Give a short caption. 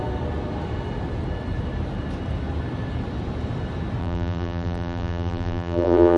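Diesel commuter-rail locomotive's air horn at a grade crossing.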